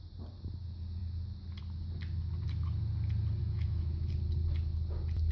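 A low steady rumble with a deep hum, growing gradually louder. Over it come scattered light clicks and mouth noises of someone eating from a can with a spoon.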